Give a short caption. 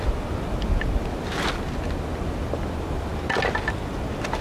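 Sticks being handled among wood shavings and dry leaves: a few light wooden clicks and knocks with a little rustling.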